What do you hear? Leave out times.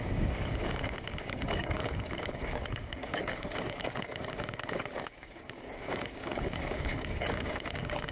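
Mountain bike descending fast on a rough, dry dirt trail: tyres crunching over loose gravel and the bike rattling over bumps, with wind rushing on the microphone.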